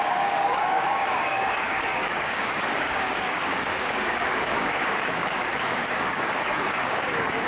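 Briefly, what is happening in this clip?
A large theatre audience applauding steadily throughout, with scattered cheers and whoops rising above the clapping.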